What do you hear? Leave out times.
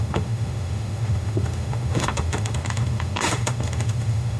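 A cardboard Funko Pop box and its clear plastic blister insert being handled and opened, giving scattered light taps and clicks. A few louder crackles of stiff plastic stand out.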